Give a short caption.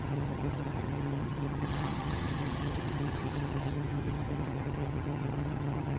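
Steady low rumble of rail vehicles at a station.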